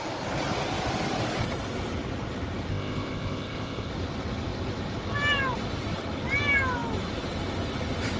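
Bombay cat meowing twice, about a second apart, each call arching up and then falling in pitch, over the steady low road noise inside a car.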